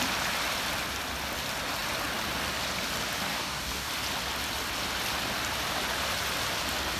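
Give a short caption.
Small waves washing and splashing against shoreline rocks: a steady rush of water with gentle swells.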